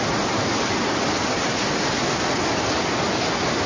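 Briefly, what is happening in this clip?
Military jet aircraft engines on a carrier flight deck.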